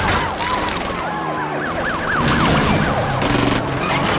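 Pistol shots fired in quick bursts near the start and again toward the end, the loudest near the end. Between them, high wails rise and fall rapidly, like a siren.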